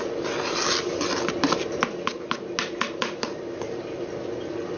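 Metal spoon scraping powdered dry ingredients off a plastic plate into a bowl of flour, then a quick run of light taps in the middle as the spoon knocks against the plate to shake the powder off.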